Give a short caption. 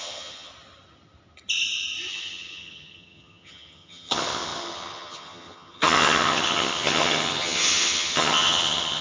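Badminton rally.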